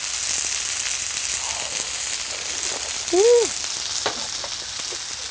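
Pork belly and vegetables sizzling steadily on a metre-wide cast-iron cauldron-lid griddle (sotttukkeong). About three seconds in, a short hummed "mmm" of enjoyment rises and falls over the sizzle and is the loudest sound.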